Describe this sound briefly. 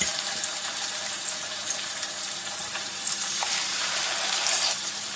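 Whole spice-marinated Nola fish sizzling in hot oil in a non-stick frying pan, a steady hiss as the fish are laid in one after another, with a few faint clicks of metal tongs against the pan.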